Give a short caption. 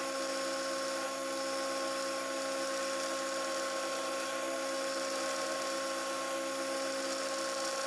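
Sherline mini mill cutting a steel block with an end mill: a steady spindle-motor whine over the hiss of the cut.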